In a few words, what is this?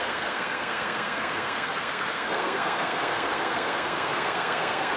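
stream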